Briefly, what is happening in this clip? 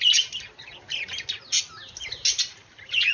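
A flock of budgerigars chattering, chirping and squawking in repeated bursts of rapid, high-pitched calls, with short lulls between the bursts.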